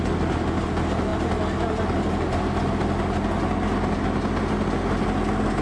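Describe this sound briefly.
Wheat thresher running steadily at work: a loud, continuous machine drone with a steady low hum and a dense rushing noise above it.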